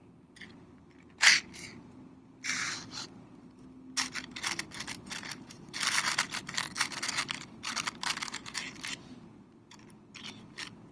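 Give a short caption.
Soft, irregular scraping and rustling from a cardboard matchbox and matches being handled, with a few sharp clicks.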